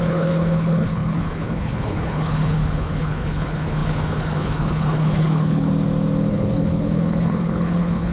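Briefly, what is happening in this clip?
Kawasaki Z650 parallel-twin engine running under way, with wind noise throughout.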